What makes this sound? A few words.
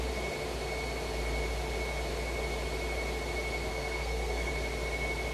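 crane engine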